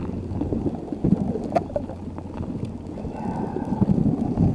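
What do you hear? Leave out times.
Underwater ocean ambience: a dense, muffled rumble and gurgling of water.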